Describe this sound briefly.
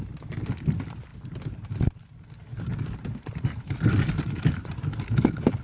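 Kayak hauled down a dirt and gravel path, its hull scraping and bumping over the ground, mixed with crunching footsteps.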